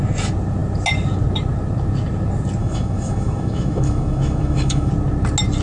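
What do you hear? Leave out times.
Metal spoon clinking a few times against a cereal bowl while eating, with a steady low hum underneath.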